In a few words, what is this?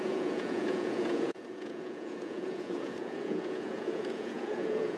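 vehicle engine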